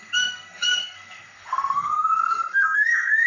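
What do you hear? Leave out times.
Poksay Hongkong laughingthrush mimicking a cat's meow. It gives a rising mew, two short notes, a long rising glide.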